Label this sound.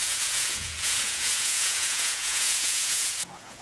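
aluminium foil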